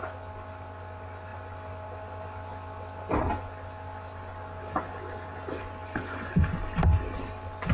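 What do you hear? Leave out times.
A low steady hum with a few faint knocks.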